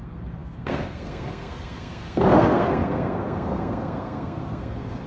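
Bellagio fountain's compressed-air water shooters firing. A smaller boom comes about half a second in, then a much louder boom about two seconds in, each followed by the rush of the jets and falling spray, fading slowly.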